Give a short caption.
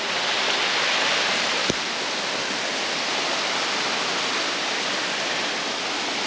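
Rocky stream rushing past, a steady wash of water.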